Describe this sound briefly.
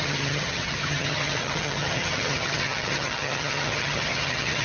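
Small waves breaking and washing up onto a sandy beach, a steady surf noise.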